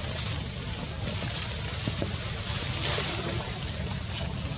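Steady outdoor background noise: a low rumble with a thin, steady high whine above it and a few faint ticks.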